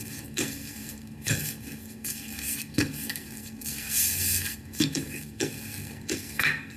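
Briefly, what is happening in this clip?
Plastic film crinkling and rustling while tart dough is rolled out under it with a wooden rolling pin, with many light clicks and knocks scattered through.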